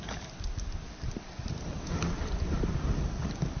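Low, steady rumbling noise of wind and handling on the camera microphone, with faint irregular ticks.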